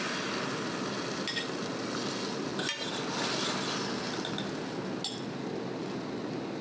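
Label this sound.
frying egg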